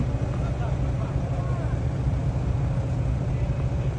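Armoured vehicle's engine running with a steady low rumble.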